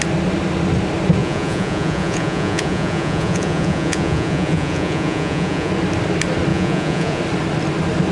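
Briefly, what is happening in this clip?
Running noise heard from inside a BKM 84300M (AKSM-843) low-floor tram in motion: a steady low hum and rumble of the wheels and drive, with scattered light ticks and rattles.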